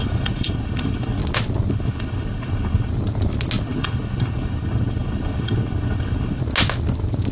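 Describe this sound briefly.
Fire crackling in a fireplace: scattered sharp pops and snaps over a low steady rumble.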